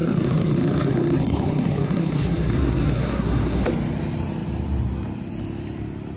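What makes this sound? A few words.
motorcycle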